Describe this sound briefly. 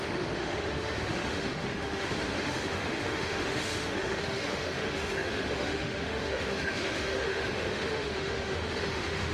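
Freight train's tank cars and covered hoppers rolling past close by: a steady rumble with the clickety-clack of steel wheels over the rails.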